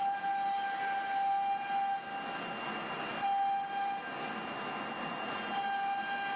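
Single-head 1325 CNC router engraving a wood board: the spindle runs with a steady high whine over the rough noise of the bit cutting the wood. The whine drops out briefly a couple of times.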